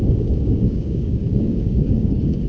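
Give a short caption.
Long rolling thunder from a lightning strike about 1 km away.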